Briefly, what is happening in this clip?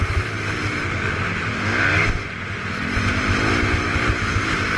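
Honda CRF250R's four-stroke single-cylinder engine revving up and down again and again with the throttle and gear changes while riding, with scattered sharp knocks and clatters from the bike over the bumps.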